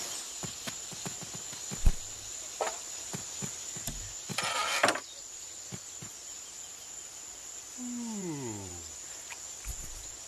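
Steady high insect chirring as night ambience. Over it come one loud, heavy thump about two seconds in, a short rustle near the middle, and a low pitched sound sliding down in pitch near the end.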